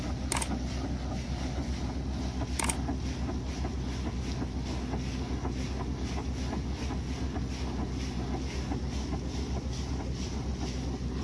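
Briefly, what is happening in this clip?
Borewell drilling rig's engine running steadily while a hard jet of water and spray rushes out of its discharge pipe. The freshly completed bore is being tested for water flow.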